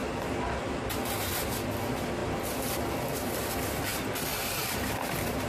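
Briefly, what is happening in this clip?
Rustling and scratching of artificial Christmas greenery and berry picks being handled and pushed into the arrangement, in short irregular bursts.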